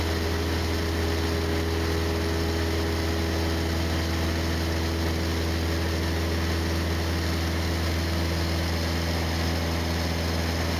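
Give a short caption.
Cessna 152's four-cylinder Lycoming O-235 engine and propeller in flight, a steady low drone with an even hiss as heard inside the cabin.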